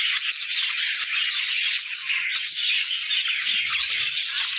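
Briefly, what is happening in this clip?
A flock of budgerigars chattering and chirping, many birds calling over each other in a dense, continuous, loud warble.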